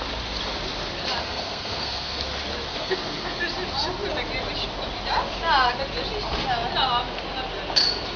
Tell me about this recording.
At the entrance to supermarket.